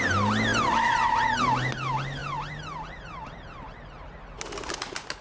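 Police van siren sounding in fast up-and-down sweeps over its engine pulling away, fading over about four seconds. Near the end, a short rattle of rapid clicks.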